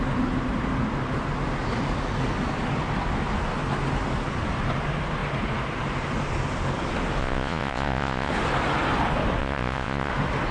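Steady low hum and rumble of a vehicle in motion, heard while riding along.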